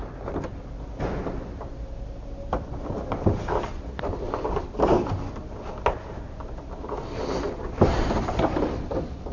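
Hands fastening power cables into the clamps of an LED ceiling panel and handling its metal frame: scattered small clicks and light knocks, with a longer scraping rustle about seven and a half seconds in.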